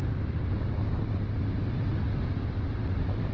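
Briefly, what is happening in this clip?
Passenger launch's engine running steadily under way, a constant low hum, over the rush of wind and water.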